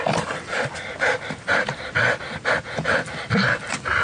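A dog breathing hard in short, rapid pants, about two a second, through jaws clamped on a stick while it hangs by its teeth. There is one sharp click near the end.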